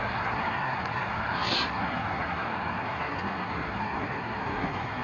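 Steady outdoor rumble of distant vehicles with no clear pitch, fading very slightly, with a brief high hiss about one and a half seconds in.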